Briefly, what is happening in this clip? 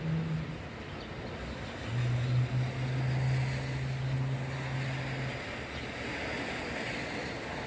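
Road traffic on a wet street.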